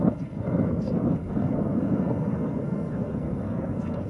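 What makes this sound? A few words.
wind noise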